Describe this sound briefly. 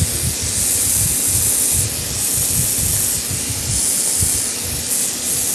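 Glassworking bench torch burning with a steady hiss and low rumble as borosilicate glass is heated in the flame.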